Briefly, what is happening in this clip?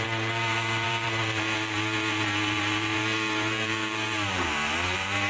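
Clan 0.24cc model diesel engine running fast on its bench stand, swinging a Tornado 5x4 propeller with a steady, high-pitched buzz.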